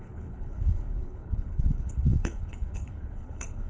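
Handling noise from steel connecting rods and aluminium pistons being picked up and moved on a concrete floor: a few low bumps and scrapes, with two or three short metallic clicks in the second half.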